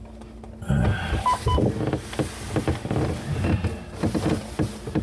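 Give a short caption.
Clicks, knocks and rattles of gloved hands handling the plumbing fittings under a sink.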